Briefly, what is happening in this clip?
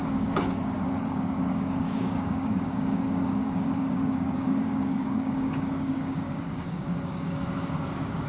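Diesel engine of a Hyundai crawler excavator running under load as it digs and lifts soil.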